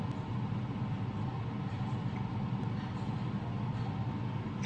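Steady, even hum of a kitchen range-hood fan running over a gas stove. A light metallic clink of tongs against a stainless-steel stockpot comes near the end.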